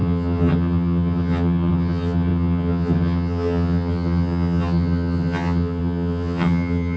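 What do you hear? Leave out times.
John Deere 1010G forwarder's diesel engine running steadily, with a high whine that comes and goes several times and scattered knocks.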